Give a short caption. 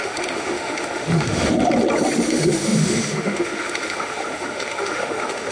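Underwater scuba-diving ambience.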